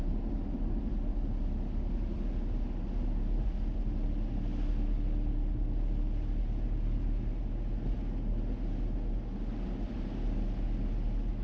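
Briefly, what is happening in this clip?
Car driving on rain-soaked roads: a steady low rumble of engine and tyres.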